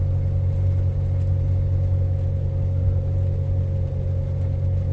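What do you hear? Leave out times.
Hyundai petrol engine idling steadily, heard from inside the car's cabin as a low, even hum.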